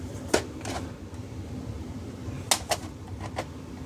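A VHS tape being turned over and handled, giving a few light clicks and taps over a steady low hum.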